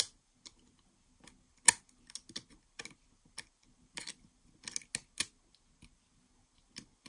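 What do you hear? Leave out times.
Screwdriver turning out the screws of the button panel on a Brother KH840 knitting machine carriage's metal plate.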